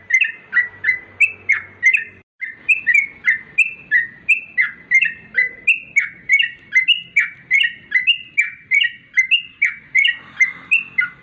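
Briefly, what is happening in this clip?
Yellow-vented bulbul (trucukan) calls in a fast, rapid-fire chattering run.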